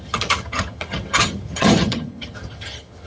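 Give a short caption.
Knocks and clatter of bar clamps and wooden parts being set and tightened for a glue-up, with a few sharper knocks.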